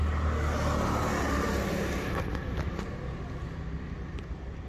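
A car driving past on the street. Its engine rumble and tyre noise swell, then fade away after about two seconds, with a few faint clicks.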